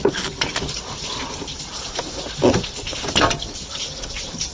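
Hands working among the hoses and parts in a truck's engine bay: a low rustling of handling noise with a few sharp clicks and knocks, two right at the start and another about three and a half seconds in.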